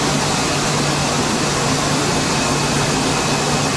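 Steady rushing noise of cooling water circulating through the Marconi transmitter's water cooling system and its flow monitors, with a steady low hum and a thin high tone underneath. The transmitter is in standby, but the cooling water keeps running.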